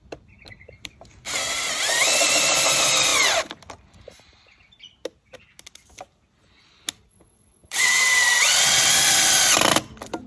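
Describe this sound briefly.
Cordless drill-driver driving screws through steel table-leg mounting plates into a wood slab.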